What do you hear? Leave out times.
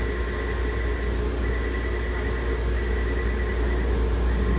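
Steady low rumble and hum inside the front car of a rubber-tyred Taipei Metro Wenhu line train standing at a station.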